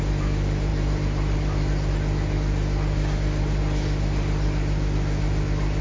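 Steady low electric hum of an aquarium air pump running the sponge filters, with no change in level.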